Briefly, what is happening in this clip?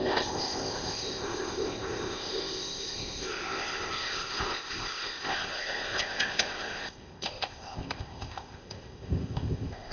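Gas cutting torch hissing steadily as its flame works on the steel of a truck rim.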